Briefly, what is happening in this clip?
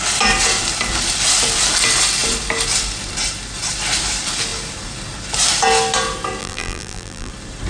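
A wooden spoon stirring chopped onion and garlic frying in oil in a stainless steel pot, with repeated sharp knocks of the spoon against the pot.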